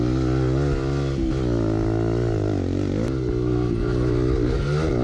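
Kawasaki KLX 140L's single-cylinder four-stroke engine under hard riding on a dirt track. The pitch climbs and drops over and over as the throttle is worked and gears change.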